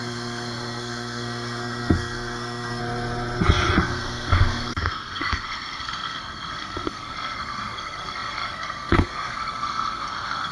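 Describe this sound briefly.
Steady, even drone of farm machinery running while shelled corn is unloaded from a John Deere combine's auger into a grain cart.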